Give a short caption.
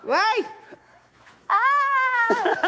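Adult voices calling out in long drawn-out cries that swoop up and down in pitch, four of them with short pauses between, like playful whoops while running.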